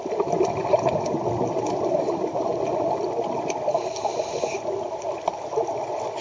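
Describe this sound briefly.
Scuba regulator breathing heard underwater.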